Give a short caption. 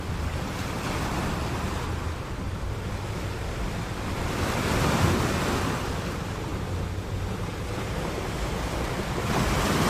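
Small waves washing onto the beach.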